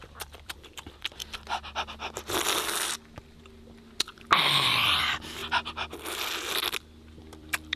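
Close-up mouth sounds of eating roasted chicken: wet chewing and lip-smacking clicks, broken four times by a loud, noisy sucking breath lasting about half a second to a second.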